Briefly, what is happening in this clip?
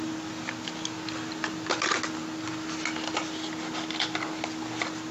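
Small clicks and taps of a toy car being handled and turned in the fingers.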